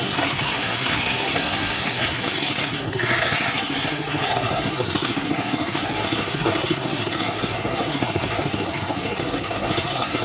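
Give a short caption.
Engine-driven homemade circular saw bench running and ripping a log lengthwise: the blade's cutting noise over the engine's steady drone.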